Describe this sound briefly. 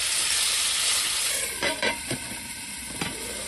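Gochujang-marinated pork with onion and carrot sizzling in an oiled stainless steel pan as it is stir-fried.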